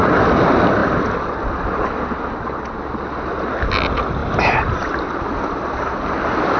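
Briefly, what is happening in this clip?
Shallow seawater lapping against rocks and splashing as a hand moves caught mullet in and out of the water.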